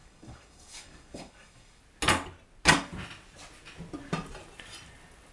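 Stainless-steel stockpot with its lid being carried and set down on a table: two louder metal knocks about two and a half seconds in, among lighter clicks and knocks.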